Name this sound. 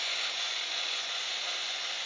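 cylinder hone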